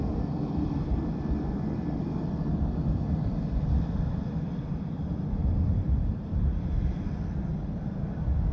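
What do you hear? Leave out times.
A Beechcraft King Air 350ER's twin Pratt & Whitney PT6A-60A turboprops running as the aircraft moves along the runway.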